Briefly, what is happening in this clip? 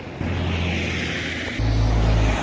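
Cars passing on a wet road, the hiss of their tyres on the water swelling and fading as each one goes by, several times over a steady background of traffic.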